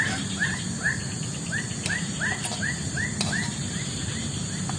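A bird calling a quick, regular series of short arched chirps, about three a second, that fade out after about three and a half seconds, over a steady high background hiss.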